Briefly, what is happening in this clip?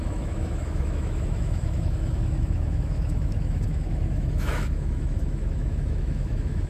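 Steady low rumble with no speech.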